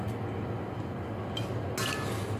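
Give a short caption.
Soup broth sloshing and dripping as a spatula stirs it in a stainless steel pot.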